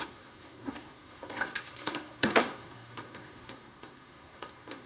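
Scattered light clicks and knocks of metal parts as a Volvo 2.4T intake manifold is handled and fitted onto the cylinder head, the loudest knock about two seconds in.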